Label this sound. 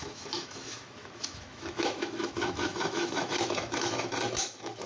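plastic bottle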